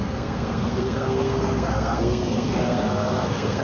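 Several bystanders' voices talking over the steady rumble of passing road traffic.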